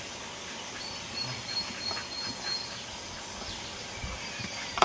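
Steady outdoor background hiss with a faint, broken high chirping a second or two in, and a sharp click about four and a half seconds in.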